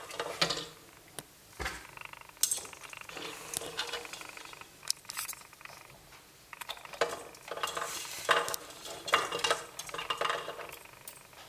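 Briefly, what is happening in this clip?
Irregular small clicks, taps and rustles as a cylindrical capacitor and its wire leads are handled and fitted against a speaker crossover circuit board.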